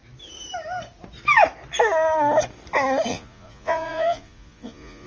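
Staffordshire bull terrier whining in over-excitement: a string of five or six high-pitched cries, several sliding down in pitch, the longest about two seconds in.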